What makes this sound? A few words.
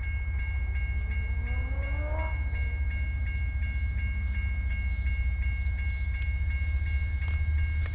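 train horn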